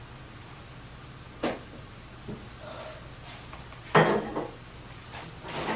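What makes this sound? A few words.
knocks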